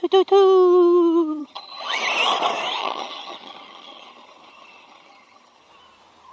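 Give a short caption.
A man's drawn-out, warbling "yes" shout, wavering and stuttering.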